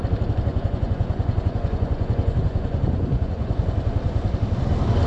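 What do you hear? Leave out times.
Motorcycle engine running on the move.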